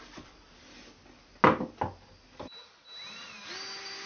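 A few sharp knocks as the plastic disconnect box is handled against the wall. About three seconds in, a cordless drill spins up with a rising whine, then runs steadily, driving a screw through the box into the fiber-cement backer board.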